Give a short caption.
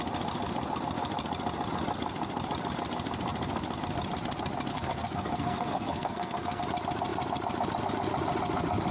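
Single-cylinder diesel engine of a mini two-wheel paddy tractor running steadily under load as it drags a levelling bar through flooded mud.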